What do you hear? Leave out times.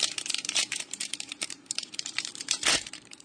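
Foil wrapper of a Panini Prizm football card pack being torn open and crinkled by hand.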